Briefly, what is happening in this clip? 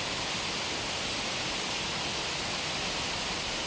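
Several small waterfalls pouring over a rock ledge into a pool: a steady, even rush of falling water.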